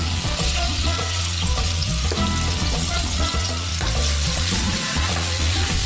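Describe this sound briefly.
Chopped garlic sizzling as it fries in hot oil in a metal pot, stirred with a metal ladle.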